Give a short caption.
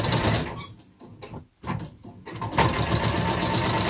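Electric sewing machine stitching through fabric. A few clicks and a short spurt of stitches come first.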